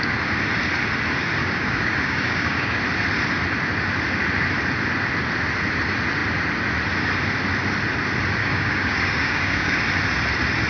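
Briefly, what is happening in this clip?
Steady outdoor hiss of wind through the nest tree and across the microphone.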